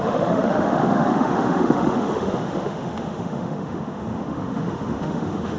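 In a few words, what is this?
ocean waves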